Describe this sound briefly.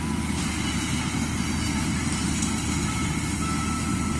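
Combine harvester running steadily as it cuts ripe paddy: a continuous low machine drone from its engine and threshing gear.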